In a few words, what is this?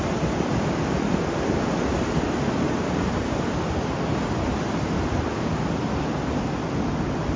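ocean waves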